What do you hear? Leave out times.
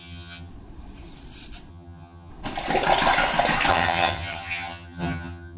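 Cartridge razor scraping up through shaving foam on the neck in several short strokes.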